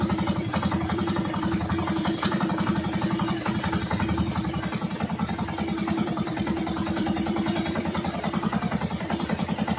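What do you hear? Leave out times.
Small outrigger fishing boat's engine running steadily at an even speed, an unbroken low drone, the boat under way.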